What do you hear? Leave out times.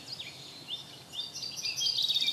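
Songbirds singing.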